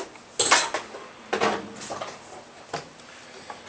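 Plastic spoon knocking and scraping against an aluminium pressure cooker pot while vegetable stew is stirred: a sharp knock at the start, a louder clatter about half a second in, then a few fainter clicks and scrapes.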